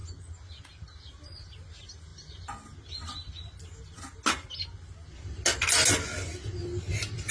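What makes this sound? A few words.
dishes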